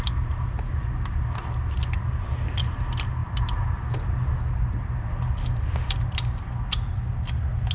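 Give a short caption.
Ratcheting torque wrench clicking in short, irregular runs as the injector hold-down bolts are taken down in quarter turns, with a steady low hum underneath.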